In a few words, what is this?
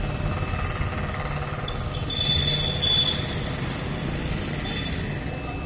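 traffic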